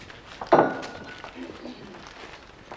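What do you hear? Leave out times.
Irregular knocks and clinks of glass bottles being handled and handed out from a basket.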